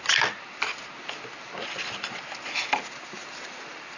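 Hands handling small cardboard boxes and a cloth drawstring pouch: a sharp tap about a third of a second in, a few lighter clicks, and soft rustling of the cloth.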